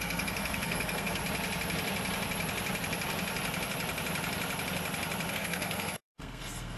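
A small engine running steadily with an even, fast pulse. It cuts off abruptly about six seconds in, and a quieter, lower hum follows.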